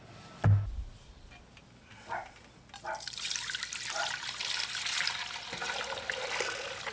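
A single low thump about a second in, then liquid poured in a steady stream from a stainless steel pot into a red enamel-coated pot, splashing as it lands.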